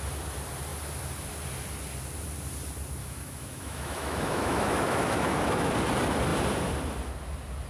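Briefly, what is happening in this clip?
Pacific Ocean surf breaking and washing up a sand beach.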